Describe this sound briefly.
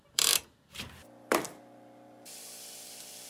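Key working the lock of a metal cluster mailbox.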